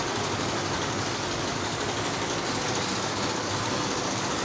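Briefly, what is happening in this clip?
Multi-head Maya computerized embroidery machine running at high speed: a steady, rapid clatter of its needles stitching.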